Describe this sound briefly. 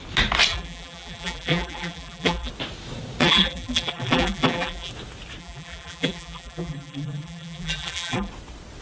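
Kitchen handling sounds: plates and a spoon clinking and knocking on a stainless steel counter in scattered single clatters.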